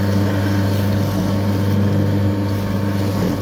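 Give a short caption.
National electric mochi maker's motor running steadily with a low hum as it kneads steamed glutinous rice into mochi, with a few soft knocks as the dough ball turns in the bowl. The rice is not yet fully smooth, and a few grains remain.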